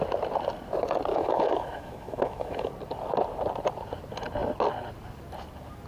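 Clear plastic tackle box being handled and opened: plastic rattling and clattering, with lures knocking about inside, then three sharp plastic clicks in the middle as the box and lures are handled.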